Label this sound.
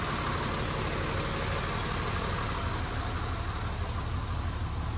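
truck engine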